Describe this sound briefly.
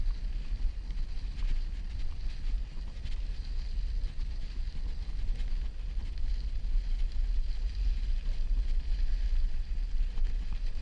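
Steady low wind rumble buffeting the microphone of a bicycle-mounted camera, mixed with the noise of bicycle tyres rolling over a snow-covered path.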